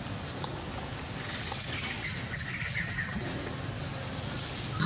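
Forest-floor ambience: a steady background hiss with faint high-pitched calls coming and going, and one sharp click about five seconds in.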